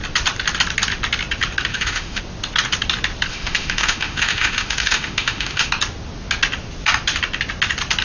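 Typing on a computer keyboard: quick, irregular key clicks with a couple of short pauses.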